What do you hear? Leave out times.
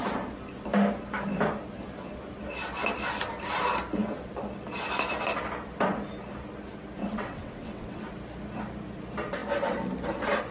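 A rusty steel bicycle hand pump being handled and taken apart on a metal workbench: scattered knocks and clatter as the barrel and plastic parts are set down, with short scraping and rubbing as parts are twisted and pulled free.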